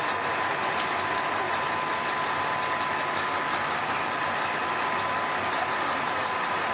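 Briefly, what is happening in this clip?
KiHa 40 diesel railcar idling at a station platform: a steady engine hum carrying a thin, constant high whine.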